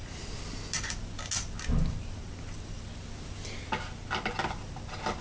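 Small metallic clicks and taps from handling a mountain bike's handlebar and stem clamp during assembly, with one sharper click about one and a half seconds in and a low bump just after it, then a run of light clicks in the second half.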